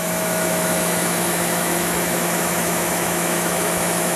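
Ryobi 2300 psi electric pressure washer running with the trigger held: a steady motor-and-pump hum under the hiss of water spraying from the 15-degree nozzle. It starts up right at the beginning and settles within about a second, running at full pressure of about 2150 psi.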